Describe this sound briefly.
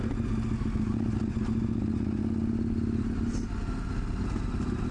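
Large twin-cylinder adventure motorcycle engine running under way, its pitch rising and falling with throttle and gear changes.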